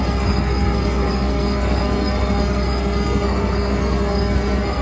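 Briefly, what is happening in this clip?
Scania 113 truck's diesel engine running steadily to drive its hydraulic crane, a constant drone with a held hum.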